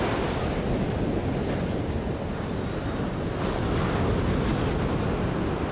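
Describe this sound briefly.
Ocean surf.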